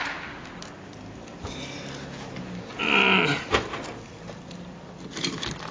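A sharp metallic click with a short ring, then scattered light clicks and handling noise as a yellow plastic chamber flag is fitted into the open action of a scoped Pachmayr Dominator single-shot pistol on a wooden bench.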